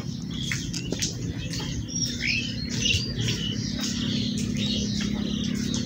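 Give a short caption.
Koel chick giving rapid, high-pitched begging chirps as it is offered food, many short calls in quick succession, some rising in pitch. A low steady hum underlies them.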